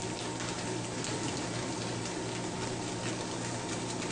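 Steak and onions frying in a pan: a steady sizzle with many small scattered crackles.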